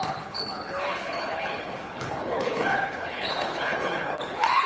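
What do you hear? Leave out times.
Live girls' basketball game in a large gym: a basketball bounces repeatedly on the hardwood court amid scattered shouts from players and spectators, all echoing in the hall.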